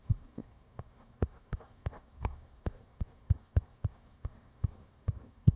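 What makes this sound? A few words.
touchscreen tapping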